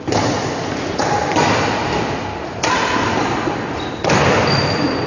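Badminton rally: rackets strike the shuttlecock four times at an even pace, about 1.3 seconds apart, each hit echoing in a large hall. A couple of short high squeaks come in the second half.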